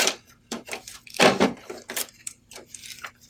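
A sheet of packing paper rustling and scraping as it is pulled out of a laser printer's cartridge area, in short, irregular rustles with the loudest a little under one and a half seconds in.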